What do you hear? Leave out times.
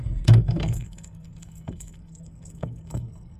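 Clinking and knocking of a wake bait's metal treble hooks and a small largemouth bass being handled while the lure is unhooked.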